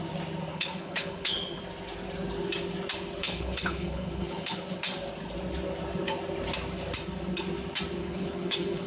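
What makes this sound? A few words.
metal tools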